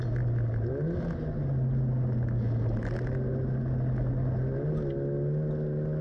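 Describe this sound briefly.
In-car sound of a racing car's engine lapping a circuit.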